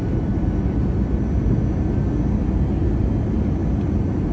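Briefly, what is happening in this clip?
Airbus A321 in flight: a steady, deep rumble of engines and rushing air, with faint thin whines that drift slightly in pitch.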